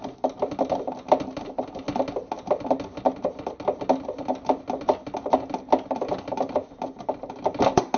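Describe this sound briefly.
Screws being driven into the RC boat's plastic hull with a screwdriver: a rapid, continuous run of clicks and creaks over a steady low hum.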